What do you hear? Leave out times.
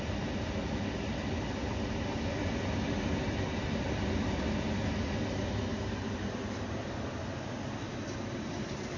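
Water poured from an electric kettle into a mug and tipped from the mug into a pot of browned lamb on the stove, cup after cup, over a steady hum.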